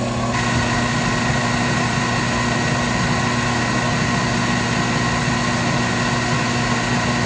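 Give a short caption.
Mini lathe running.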